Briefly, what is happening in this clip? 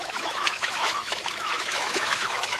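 Water splashing and sloshing as people wade and throw it about, with scattered spatters and people's voices crying out.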